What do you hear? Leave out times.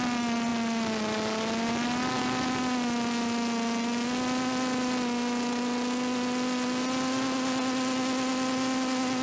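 DJI F330 quadcopter's brushless motors and propellers whining, with a steady hiss of air behind them; the pitch rises and falls with the throttle.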